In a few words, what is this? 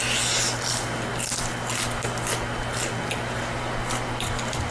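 fried chicken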